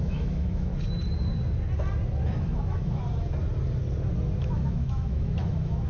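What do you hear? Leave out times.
Steady low rumble of street traffic on a wet road, with people's voices faintly in the background.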